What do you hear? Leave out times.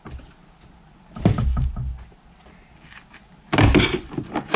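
Hard plastic HVAC box housing parts knocking and clicking as they are handled and fitted together.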